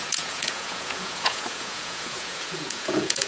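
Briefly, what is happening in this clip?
Two stag beetles, a Japanese giant stag beetle and a rival, grappling with locked mandibles: irregular sharp clicks and scrapes of hard shells, jaws and claws against each other and the bark, coming in clusters.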